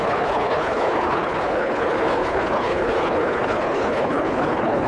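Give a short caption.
Avro Vulcan bomber's four Olympus turbojet engines passing in flight: a loud, steady jet noise with no breaks.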